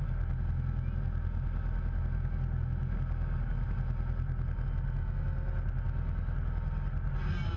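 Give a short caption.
A motor vehicle running, with a loud, steady low rumble throughout.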